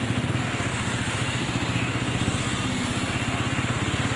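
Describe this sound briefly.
Vehicle engines running steadily with a constant low hum, from a convoy of motorcycles and small vans driving along a road.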